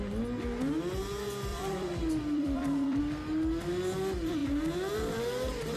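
Motorcycle engine revving hard during a burnout, the rear tyre spinning on the pad. The revs climb, hold and drop back several times.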